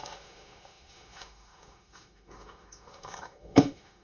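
Water poured from a jug into a stainless steel pot of rice, splashing unevenly as the pot fills. A single sharp knock near the end.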